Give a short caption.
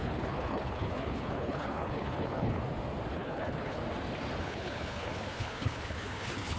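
Water rushing and spraying along an enclosed body water slide as a rider slides down it feet first, with rushing wind on the worn camera's microphone.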